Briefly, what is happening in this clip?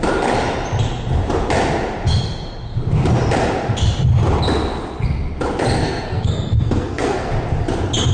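Squash rally.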